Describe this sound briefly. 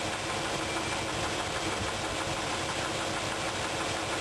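V8 engine idling with a steady, rapid knock from the number 2 cylinder, the sign of a spun connecting-rod bearing.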